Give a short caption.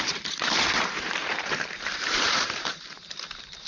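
Dry leaf litter crunching and rustling in several separate bursts.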